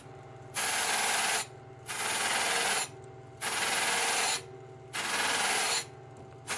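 Metal rake pressed against a stitched cotton buffing wheel spinning on a bench buffer, in six strokes of about a second each, a harsh scraping hiss each time over the buffer motor's steady hum. The rake is loosening glazed, compound-clogged buffing so the wheel cuts again.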